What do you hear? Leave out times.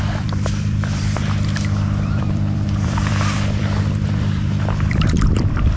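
Spinning reel being cranked steadily on a lure retrieve, a low even hum with faint ticks.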